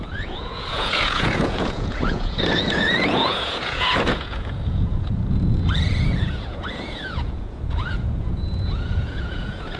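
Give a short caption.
Radio-controlled monster truck's motor revving in about five separate bursts, each a whine rising and falling in pitch, as the wheels spin in snow: the truck is stuck on the snow pile.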